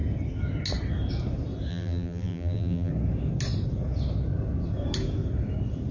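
Three sharp, short clicks, about half a second in, near the middle and about four and a half seconds in, over low steady background noise.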